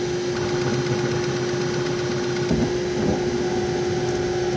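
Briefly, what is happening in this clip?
A Bambu Lab P1S 3D printer running with a steady machine hum and a constant mid-pitched tone.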